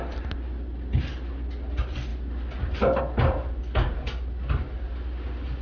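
Scattered knocks, clunks and rustles as a painter climbs an aluminium stepladder with a spray gun and hose, over a steady low hum.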